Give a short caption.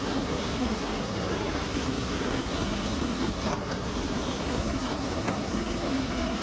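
Waves breaking and washing ashore, with wind buffeting the microphone: a steady, unbroken rushing noise with a faint low hum underneath.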